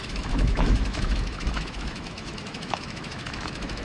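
Mountain bike being walked up a rocky trail: a low wind rumble on the microphone with a few scattered knocks and clicks, a sharp clink about three seconds in.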